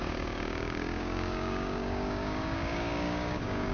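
KTM 690 SMC R single-cylinder engine pulling under throttle while riding, its pitch rising steadily for about three and a half seconds before breaking off near the end, with wind rushing over the microphone.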